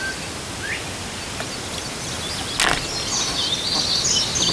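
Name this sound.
camera handling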